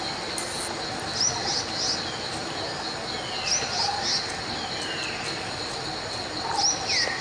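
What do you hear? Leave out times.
A steady high-pitched insect drone, cricket-like.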